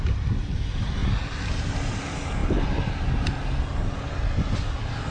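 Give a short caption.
Wind buffeting the microphone, a dense steady rumble.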